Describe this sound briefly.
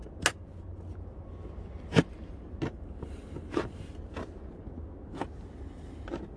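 Orange plastic trim pry tool working at the plastic interior kick panel by a 2019 Honda Pilot's driver door sill: a scatter of sharp plastic clicks and taps, about a dozen, irregular.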